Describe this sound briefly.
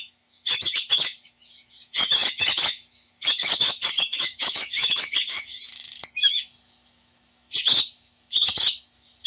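Recorded calls of purple martin and tree swallow, played one after another.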